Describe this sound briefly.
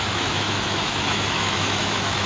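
Fiat 640 tractor's four-cylinder diesel engine running steadily under load as it pulls a heavily loaded sugarcane trolley.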